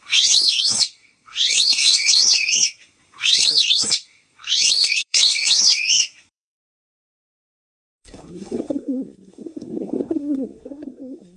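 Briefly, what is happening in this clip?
A run of high, wavering whistled calls in about six short bursts, given as the slow loris's call.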